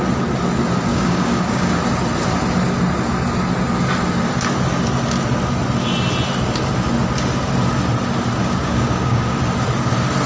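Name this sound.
background hum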